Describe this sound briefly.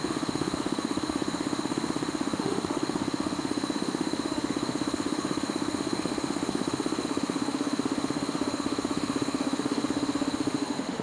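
EP07 electric locomotive standing with its cooling blowers and motor-generator running: a steady high whine over a lower hum.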